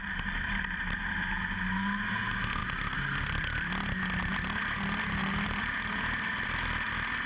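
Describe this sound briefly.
USAC midget race car's four-cylinder engine at racing speed, heard from a camera mounted on the car. It is loud and steady, its revs rising and falling again and again through the corners.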